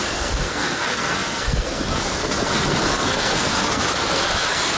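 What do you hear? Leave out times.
Edges scraping and carving through choppy snow on a steep run, with wind rushing over the microphone.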